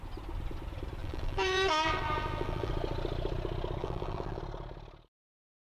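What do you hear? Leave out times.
BR Class 25 diesel locomotive D7612 idling, its Sulzer six-cylinder engine a steady low rumble.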